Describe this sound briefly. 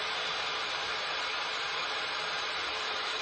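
Babyliss electric hot air styling brush blowing steadily while it styles a section of hair.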